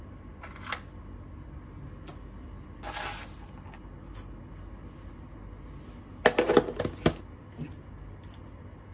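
Metal spoon stirring batter in a ceramic bowl, clinking sharply against the bowl several times in quick succession near the end, after a few soft taps and a brief rustle.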